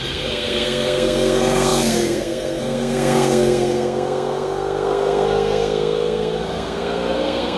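Two motorcycles passing close by one after the other. Each engine's note climbs as it approaches and drops sharply as it goes past, about two and three seconds in, then fades away.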